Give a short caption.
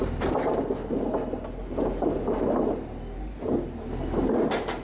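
A Caterpillar 924H wheel loader's diesel engine runs steadily while its log grapple digs into and grips a stack of treated wood poles on a rail cart. The grapple and logs give several rough bursts of scraping and grinding.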